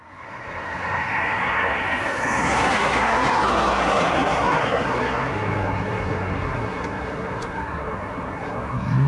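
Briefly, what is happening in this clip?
A vehicle goes by with a rush of noise that swells and fades.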